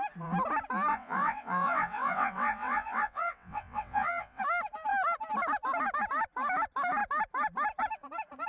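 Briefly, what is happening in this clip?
A large flock of wild geese calling overhead.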